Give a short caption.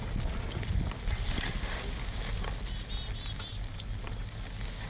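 Mountain bike ridden along a narrow dirt trail through brush: an irregular run of light clicks, taps and rattles from the bike over the ground, with leaves and grass rustling past.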